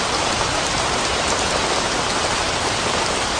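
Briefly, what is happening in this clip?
Steady, even rain with scattered sharp drop ticks over the hiss.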